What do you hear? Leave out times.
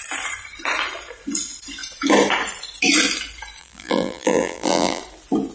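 Metal spatula scraping and clinking against a wok as fried rice is stir-fried: irregular, fairly faint scrapes and knocks.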